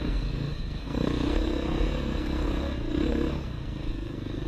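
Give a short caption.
Dirt bike engine on an enduro course, heard close up from the handlebars, its revs rising and falling as the rider works the throttle and gears.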